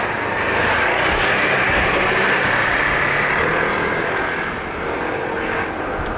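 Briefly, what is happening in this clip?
Electric train passing.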